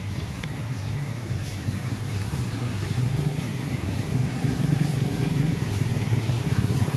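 A vehicle engine running steadily, getting louder toward the end.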